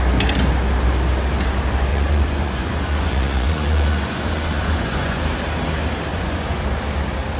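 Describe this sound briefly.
City street traffic: vehicle engines running and passing.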